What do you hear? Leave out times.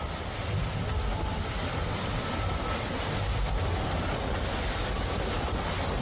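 Steady rush of seawater surging in over the open transom and washing across the deck as the boat backs down on its twin Suzuki 200 outboards. Wind buffets the microphone throughout.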